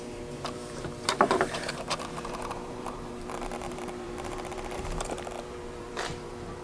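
Small clicks and ticks of hand tools and small bow parts being handled while the cord of a limb-driven arrow rest is fitted on a compound bow, with a louder rattle about a second in. A steady hum sits underneath.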